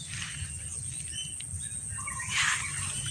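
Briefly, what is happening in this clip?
Small birds chirping in short calls, over a steady high whine.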